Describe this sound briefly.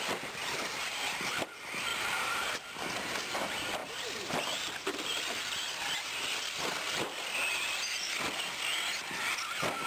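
Several 1/10-scale electric 4WD short course RC trucks racing on dirt: a high-pitched whine from their motors and drivetrains that swells and fades as they pass, with short knocks from landings and hits scattered through.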